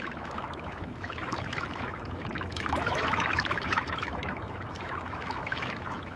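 Underwater ambience: a soft, steady watery hiss with a fine crackle through it.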